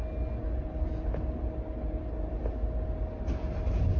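Car running, a low steady rumble heard from inside the cabin, with a faint steady hum; it grows a little louder near the end.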